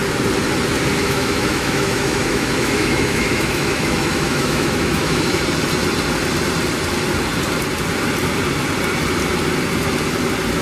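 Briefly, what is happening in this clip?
Airbus A330-200 jet engines running at taxi power as the airliner rolls past, a steady jet rumble and whine mixed with the hiss of heavy rain.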